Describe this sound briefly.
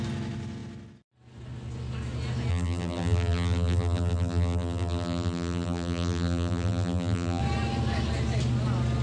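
Cummins NT855-5R diesel engine of a KRD MCW 302 diesel railcar pulling the moving train, heard from inside the passenger cabin as a loud, steady hum with several steady tones.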